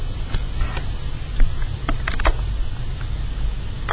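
A few short, light clicks and taps over a low steady hum, with a small cluster of them a little past two seconds in and a sharper click near the end.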